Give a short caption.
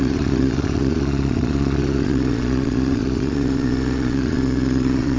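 Adventure motorcycle engine running while riding.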